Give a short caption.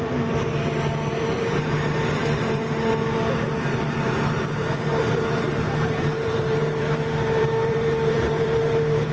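The Grand Éléphant mechanical elephant's diesel engine and hydraulic drive running as it walks: a loud, steady machine drone with a constant hum.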